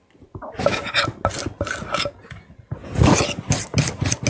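A metal utensil scraping and clicking against a bowl and pan as the egg yolk and pecorino mixture is scraped out onto hot pasta, with a louder scrape near the middle.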